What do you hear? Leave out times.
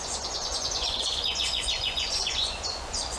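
Several woodland songbirds singing over a steady background noise: overlapping high trills and chirps.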